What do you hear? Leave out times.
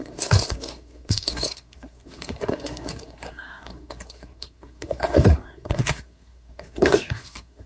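Hands handling a faux-leather handbag.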